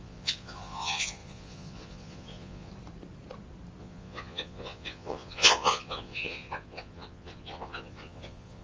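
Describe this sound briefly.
A person biting and chewing a strawberry and fresh-cream dessert, making many short, irregular mouth clicks and smacks.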